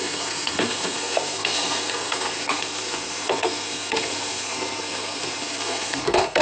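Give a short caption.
Hotpoint Ultima WT960 washing machine on its rinse: the drum turning with water sloshing over a steady motor hum, and scattered light knocks from a plastic cap tumbling in the drum.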